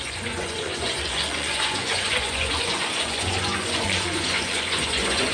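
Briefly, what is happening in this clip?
Breaded pork chops deep-frying in hot corn oil in an aluminium wok: a steady, dense sizzle and crackle.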